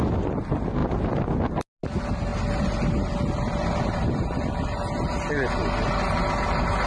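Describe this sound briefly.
Wind rumbling on the microphone over vehicle engine noise at a roadside, with voices in the background.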